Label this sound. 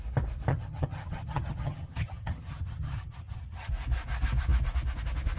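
steam cleaner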